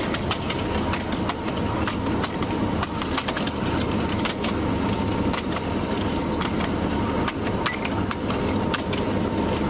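TU7A narrow-gauge diesel locomotive under way, its V12 diesel engine running steadily, with irregular clicks and clacks of the wheels over the rail joints and a thin steady tone running through it.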